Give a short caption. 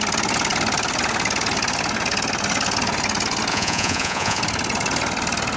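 Massey Ferguson 1035 DI tractor's three-cylinder diesel engine running steadily while pulling a tine cultivator through the soil.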